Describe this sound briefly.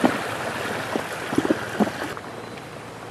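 River water rushing and splashing around a canoe as it moves downstream, with many short, irregular splashes.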